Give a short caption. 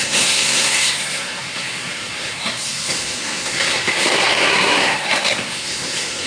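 Industrial button-sewing machine running short stitching cycles.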